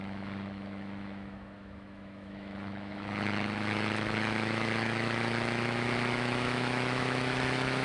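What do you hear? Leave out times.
Vauxhall Astra CDTi diesel engine heard through a decat and straight-through stainless exhaust, idling.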